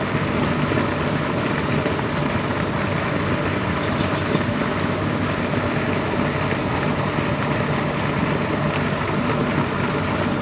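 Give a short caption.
A steady machine hum, like an engine running at constant speed, over an even hiss, unchanging throughout.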